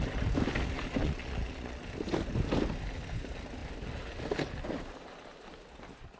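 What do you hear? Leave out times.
Loaded bikepacking bike pushed up a rocky trail: irregular rattles and knocks from the bike and its bags, with footsteps on gravel and dirt.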